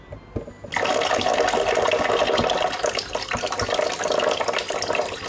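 Kitchen tap running, water splashing into the sink, starting suddenly about half a second in and dropping away sharply near the end to a much quieter trickle.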